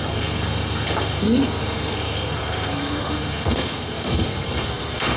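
Eating sounds: a handful of short sharp clicks and taps as food is picked up by hand from plastic takeout containers and chewed, the loudest about five seconds in, over a steady background hiss.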